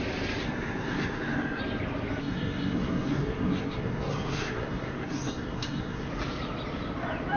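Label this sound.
rooster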